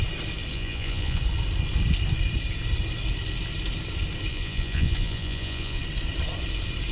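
Water running steadily from a tap onto a wet metal fish-cleaning table.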